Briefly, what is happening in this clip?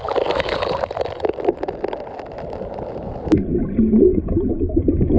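Seawater sloshing and gurgling around the camera in uneven surges.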